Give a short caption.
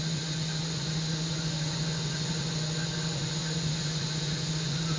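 CNC milling machine's spindle and end mill cutting a metal block: a steady machine hum with the hiss of the cut.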